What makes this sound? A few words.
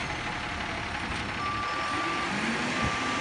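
garbage truck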